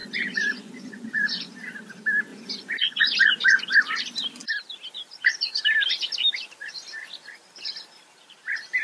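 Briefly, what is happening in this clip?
A colony of European bee-eaters calling, with many short, overlapping calls in quick succession.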